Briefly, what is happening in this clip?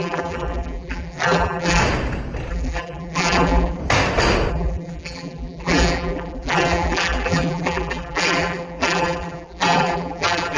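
Forearms and palms striking the wooden arms and trunk of a Wing Tsun wooden dummy (mook yan jong): an irregular run of sharp wooden knocks and thuds, often two or three in quick succession, each with a short ringing decay.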